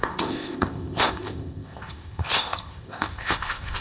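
Scissors snipping through the foam padding and mesh cover of a football shoulder-pad cushion, a series of sharp, irregularly spaced snips as a big chunk is cut out.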